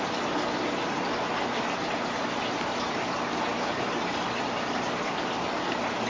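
Aquarium water bubbling and splashing steadily.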